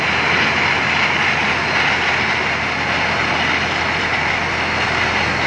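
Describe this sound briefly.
Kubota rice combine harvester's diesel engine running steadily as the machine drives and turns on its rubber tracks, a continuous loud mechanical drone.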